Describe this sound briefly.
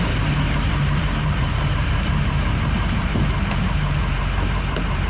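Car engines running as cars drive slowly past.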